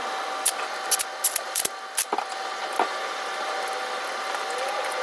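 Sharp metallic clicks and clinks, about eight of them irregularly spaced over the first three seconds, as a small wrench works the bolts on a Chinese 110cc engine's cylinder head, over a faint steady hum.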